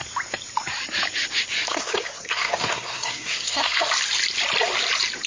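Shallow water splashing and trickling in many small, irregular splashes, louder in the second half.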